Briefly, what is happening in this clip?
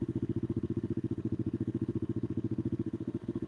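New Holland 8060 combine harvester running steadily: a constant, deep engine drone that stays even throughout.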